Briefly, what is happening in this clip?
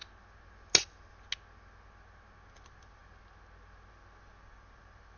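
A few sharp clicks and faint ticks from handling adhesive ECG electrodes, pressing them onto the skin and peeling their backing.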